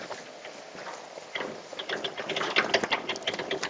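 Chalk on a blackboard: faint quick taps and clicks of writing, sparse at first and becoming a rapid busy run from about one and a half seconds in.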